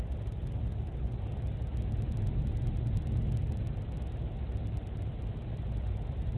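Steady low rumbling noise with no distinct events, heard through a home security camera's microphone.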